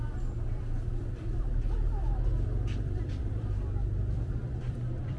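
Street ambience: a steady low rumble of road traffic under the chatter of passing pedestrians, with a few sharp clicks.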